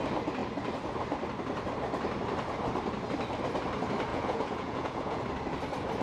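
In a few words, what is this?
diesel train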